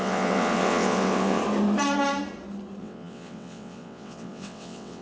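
A vehicle goes by on the street and gives a short toot of its car horn about two seconds in.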